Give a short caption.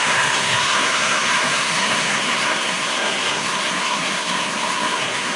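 OO-gauge model trains of plastic tank wagons running on the layout's track: a steady mechanical rattle and rumble of wheels and motor.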